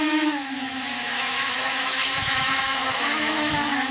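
Quadcopter motors and propellers humming steadily as the drone descends low over the ground, the pitch wavering slightly with the throttle.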